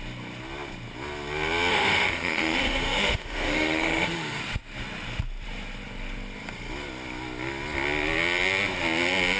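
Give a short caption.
Honda CRF150R's four-stroke single-cylinder engine revving up and falling off again and again as the rider accelerates, shifts and backs off, heard close from the rider's helmet camera.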